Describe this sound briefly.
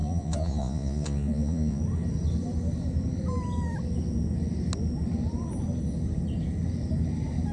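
Baby macaque giving short, faint, squeaky calls now and then over a steady low rumble.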